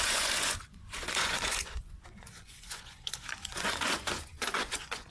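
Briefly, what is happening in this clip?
Plastic bottle crinkling, crunching and scraping on concrete as monkeys grab and gnaw at it: many sharp crackles.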